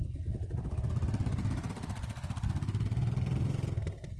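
Motorcycle engine running as a bike rides close past on dirt, its sound dropping off sharply about four seconds in, over the low rumble of other motorcycles running further off.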